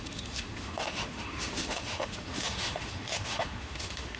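Sweet-corn kernels being pried off the cob by thumb into a plastic bowl: a run of sharp clicks and snaps as they break away and drop, starting about a second in and stopping shortly before the end.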